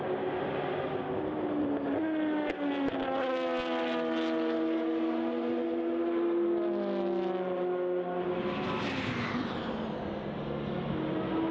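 Rebellion R-One LMP1 prototype's Toyota V8 racing engine at full throttle. It shifts up through the gears with quick jumps in pitch, then holds a long, slowly falling note as it passes, and revs up again near the end.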